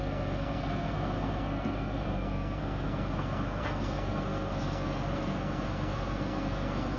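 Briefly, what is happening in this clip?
Diesel engine of an old crawler excavator running steadily as it works its boom and bucket, with scattered short clanks.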